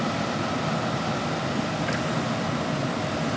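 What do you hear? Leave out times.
Crawler excavator's diesel engine running steadily while it digs mud.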